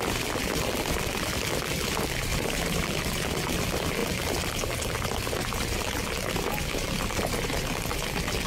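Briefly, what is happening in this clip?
Steady rain: a dense, even patter of many small drops.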